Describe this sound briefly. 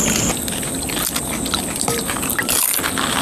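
Crisp hollow puris (gupchup) being cracked open with the fingers and bitten into: a string of sharp, irregular crackles and crunches, a few louder cracks among them.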